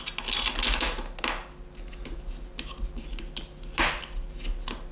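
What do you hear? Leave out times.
Handling noises of a jigsaw being fitted onto an aluminium quick-release base: irregular clicks, knocks and small metallic scrapes as parts are placed and a plastic thumb screw is turned by hand.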